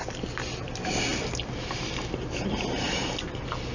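A person chewing a mouthful of soft shepherd's pie (cheesy mashed potato and ground beef), with wet, squishy mouth sounds, after a couple of sharp clicks near the start.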